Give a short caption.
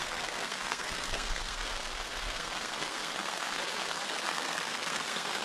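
Steady rain falling, an even hiss with scattered sharper drop ticks.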